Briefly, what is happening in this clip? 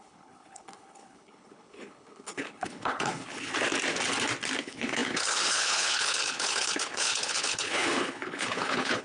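Kitchen prep noises: a plastic container and bowls handled and set down on a counter, with many knocks and clatters.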